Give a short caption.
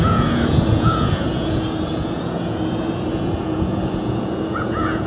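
Crows cawing.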